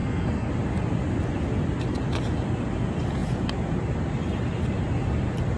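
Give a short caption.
Steady hum of city traffic rising from the streets below a high-rise, with a few faint clicks scattered through it.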